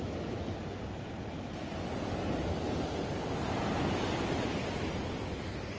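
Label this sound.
ocean waves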